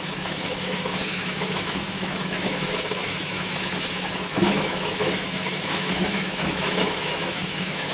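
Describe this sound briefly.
Sliced onions and green chillies frying in hot oil in a pot: a steady sizzle, with faint scrapes of a plastic spatula as they are stirred.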